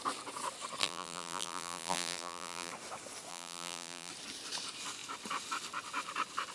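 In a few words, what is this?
dog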